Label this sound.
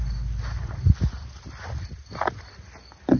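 cricket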